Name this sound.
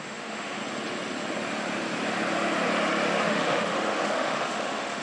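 engine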